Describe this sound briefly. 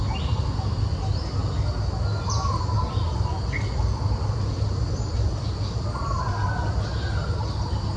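Steady high drone of insects.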